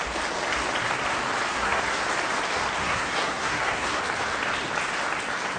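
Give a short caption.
Concert-hall audience applauding.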